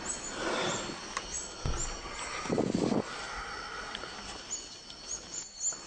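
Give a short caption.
Outdoor natural ambience: steady high-pitched chirping and a constant high hiss run through it, with a few louder short noises rising out of it now and then.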